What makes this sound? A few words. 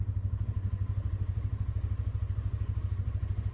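motorcycle engine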